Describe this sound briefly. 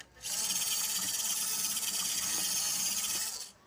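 WPL D12 RC mini truck's small electric motor and gearbox whining as it drives over wet planks, with its tyres swishing through the water. It runs in two spells.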